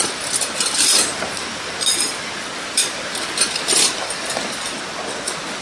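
Metal tent pegs clinking against one another as they are picked through by hand: several sharp clinks, one ringing briefly.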